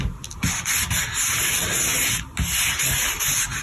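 The back of a wooden spoon is rubbed and pressed over folded paper, squishing flowers and plants between the sheets to transfer their colour. It makes faint, irregular scraping strokes of wood on paper.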